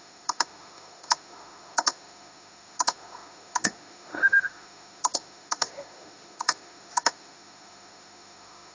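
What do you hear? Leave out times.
Computer mouse button clicking, about twenty single and double clicks at irregular intervals, with near silence between them.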